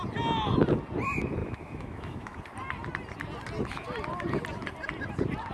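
Shouting from players and spectators at a rugby match, loudest in the first second, with a short steady whistle blast just after.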